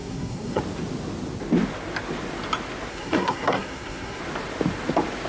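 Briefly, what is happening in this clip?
Scattered light knocks and clicks, irregular and unevenly spaced: footsteps on boards and a wooden shed door being handled.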